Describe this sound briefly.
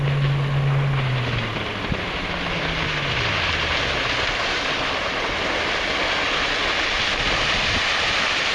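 Mercury Verado 250 four-stroke outboard on a Lund fishing boat running on plane across open water, a steady drone that dips and recovers briefly.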